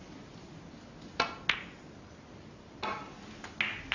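Snooker balls clicking: a sharp click of the cue striking the cue ball, then the cue ball hitting a red a fraction of a second later, followed by softer knocks about three seconds in as the balls come to rest.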